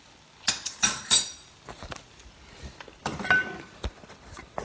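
Kitchen dishes clinking: a few sharp clinks with a high ring about a second in, then a plate clattering down on the stone counter with a short ring at about three and a half seconds, followed by light taps.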